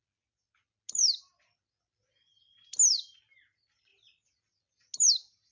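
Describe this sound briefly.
Female white-eye (pleci) calling.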